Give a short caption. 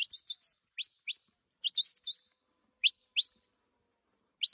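A handler's high-pitched herding whistle sounding commands to a working border collie: short held notes and quick downward-sliding whistles in rapid succession.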